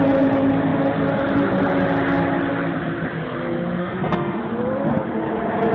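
GT race car engine running steadily at pit-lane speed, its note holding level and then rising briefly about five seconds in. A single sharp click comes just after four seconds.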